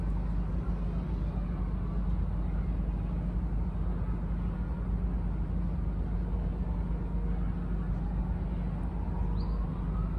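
Steady low rumble of city traffic. Near the end a distant emergency-vehicle siren starts, its wail rising in pitch.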